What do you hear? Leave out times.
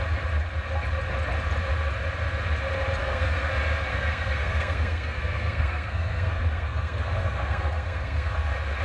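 Subaru Outback at speed on a gravel and dirt track, heard from on board: a steady engine drone under the rumble and rattle of tyres and suspension over the gravel.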